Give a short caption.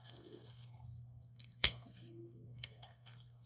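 Thin plastic sheet crinkling and crackling as it is crumpled and folded in the hands.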